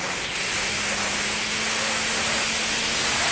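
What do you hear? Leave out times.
Rushing wind and airflow noise on the onboard camera of a Flyzone Seawind RC plane in flight, over the steady hum of its electric motor. The motor's pitch steps slightly up and down several times as the throttle changes.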